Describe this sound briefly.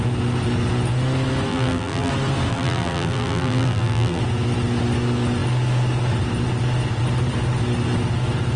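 Suzuki Bandit 1200S inline-four engine idling steadily.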